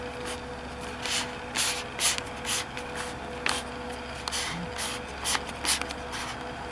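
Irregular short rustles and rubbing scrapes from a handheld camera being handled and moved, over a faint steady electrical hum.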